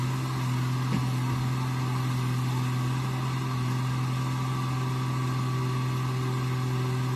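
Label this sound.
excavator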